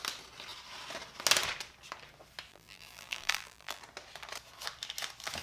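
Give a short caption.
Clear protective plastic film being peeled off the underside of a new laptop.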